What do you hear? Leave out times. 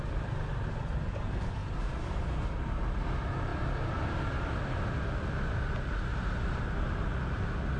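Motorcycle engine running steadily under way, with a constant rush of road and wind noise as it rides along a wet road.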